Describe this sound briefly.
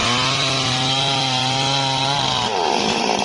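Stihl MS440 two-stroke chainsaw cutting through a mahogany log at full throttle.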